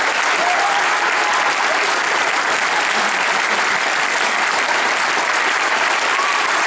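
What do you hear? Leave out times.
Audience applauding steadily, an unbroken round of clapping.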